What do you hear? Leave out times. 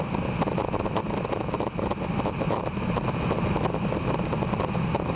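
Aeroprakt Foxbat light aircraft's engine and propeller running at steady power in flight, an even drone with air rushing past the microphone.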